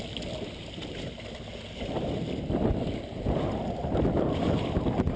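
Wind buffeting the microphone over the rush of sea water alongside a boat, an uneven low rumble that grows louder about one and a half seconds in.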